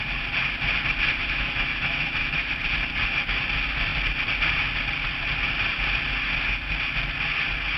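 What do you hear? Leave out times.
Road vehicle driving.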